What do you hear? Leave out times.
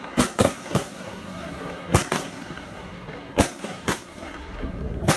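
Wolff Imperial 16-shot firework cake firing.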